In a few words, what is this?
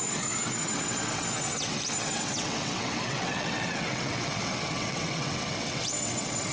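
laser cutter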